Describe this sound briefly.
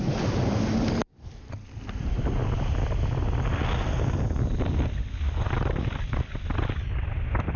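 A ski boat's engine running slowly close by, a steady low hum.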